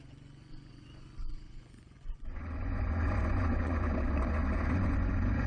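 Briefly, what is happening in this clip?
ATV engine running at low speed as it tows a homemade box blade over hard-packed dirt, swelling and fading as the machine circles, with a few short knocks.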